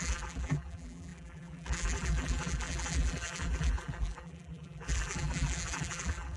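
Yamaha R15's single-cylinder engine, built up with a 65 mm big-bore kit, running in surges that rise and fall about every two to three seconds. A knock is still there, which the mechanic had blamed on the rocker arm striking a plate inside the head cover.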